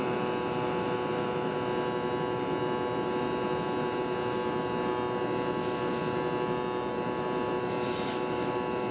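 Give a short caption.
Wire-feed (MIG) welding arc on a steel plate, a steady buzzing hum that holds at an even level throughout.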